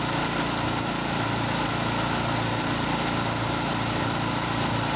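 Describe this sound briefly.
The small engine of a Takakita SW1100W crawler bale wrapper runs steadily as the machine turns a round bale of rice silage and wraps it in stretch film.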